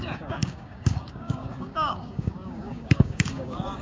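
A jokgu ball being kicked and striking the ground during a rally: several sharp thuds, with two close together about three seconds in. A player's short shout comes near the middle.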